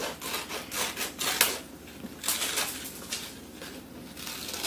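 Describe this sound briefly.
Scissors snipping through a sheet of paper to cut out a circle: a run of short, quick cuts with the paper rustling as it is turned, and a couple of brief pauses.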